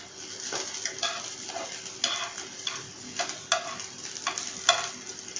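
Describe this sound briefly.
Eggplant slices sizzling faintly in mustard oil in a non-stick frying pan, with about a dozen light scrapes and taps of metal tongs against the pan as the slices are turned.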